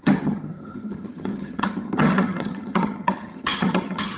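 Screws being driven with a hand screwdriver to fasten the plastic visor of an emergency light fitting: a run of irregular clicks and knocks from the screwdriver and the fitting.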